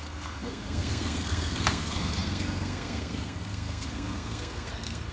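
Low engine rumble that swells about half a second in and fades toward the end, with a couple of faint clicks over a steady low hum.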